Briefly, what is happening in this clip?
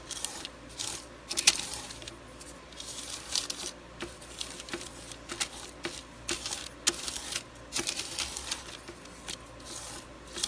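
Oil paint being stirred and smeared across a palette: irregular wet scrapes and soft clicks in uneven clusters, over a faint steady hum.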